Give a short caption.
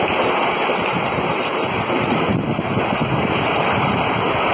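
Heavy rainstorm: torrential rain and wind make a steady, loud rushing hiss.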